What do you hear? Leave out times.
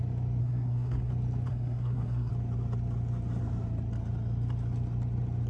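Kawasaki Mule utility vehicle's engine running steadily under way.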